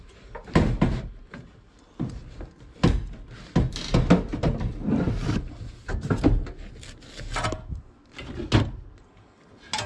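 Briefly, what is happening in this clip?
Irregular clunks, knocks and rustling from parts and wiring being handled at an open air handler cabinet, with short quiet gaps between.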